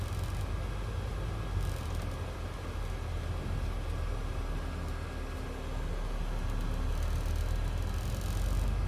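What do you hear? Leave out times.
Scania double-decker bus engine heard from inside the upper deck.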